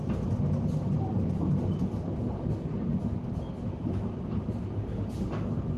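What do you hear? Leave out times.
Local passenger train running at speed, heard from inside a carriage: a steady low rumble of wheels and coach.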